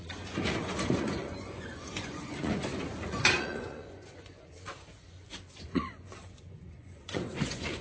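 Blue metal sheep-handling chute rattling and clanking as its rope-pulled sliding gate is worked, with several sharp metal knocks.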